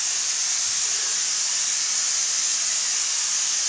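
Pressure cooker on a gas stove venting steam through its weight valve: a steady, high-pitched hiss that holds even throughout.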